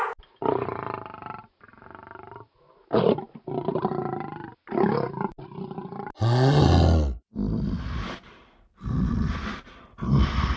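A run of separate wild animal calls cut one after another: an elephant trumpet trailing off just under half a second in, then several shorter calls, and a deep falling lion roar about six and a half seconds in.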